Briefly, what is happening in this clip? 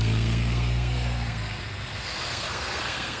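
A road vehicle driving past on the street.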